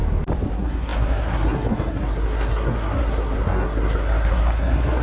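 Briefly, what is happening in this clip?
A vehicle driving slowly over a rough gravel road: a steady low engine and road rumble with scattered sharp clicks and knocks from the bumpy surface.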